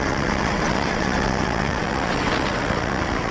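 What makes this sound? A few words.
go-kart engine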